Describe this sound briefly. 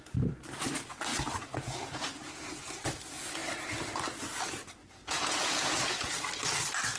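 Cardboard shipping box being opened by hand: irregular scraping and rustling of cardboard and packing.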